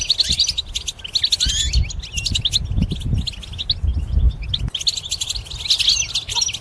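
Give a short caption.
European goldfinch singing: a fast, almost continuous twittering of short chirps and trills.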